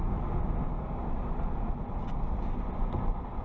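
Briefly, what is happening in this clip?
A car driving along: a steady low rumble of road and wind noise. Several brief cut-outs break it where clips are joined.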